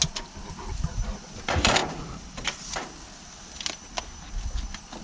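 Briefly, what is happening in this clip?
Scattered light clicks and rustles of metal tongs on a gas grill's grates and a paper butter wrapper being handled as steaks are buttered on the grill, over a faint steady hiss.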